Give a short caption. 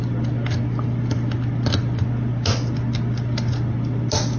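Lock pick working the pins inside a Lockwood Twin padlock.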